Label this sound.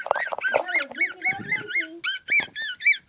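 squeaks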